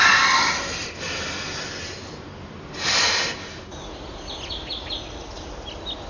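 A man breathing out heavily three times, the first breath the loudest, like deep sighs or snorts. From about three and a half seconds in, small birds chirp in short repeated calls over a steady low outdoor hum.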